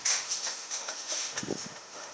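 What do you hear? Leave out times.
A rottweiler gnawing and chewing on a whole raw pork shoulder, irregular clicks and crunches of teeth working the meat and skin.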